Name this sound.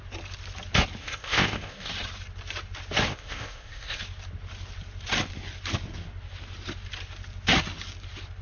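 snow shovel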